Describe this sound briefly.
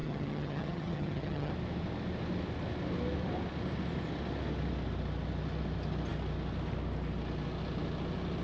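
Heavy truck engine running steadily.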